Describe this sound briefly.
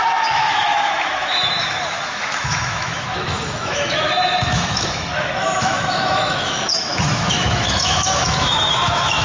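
Indoor volleyball in a large, echoing gym: players' voices calling and shouting across several courts, with sharp smacks of volleyballs being struck and bouncing on the hard court floor, a few of them standing out above the rest.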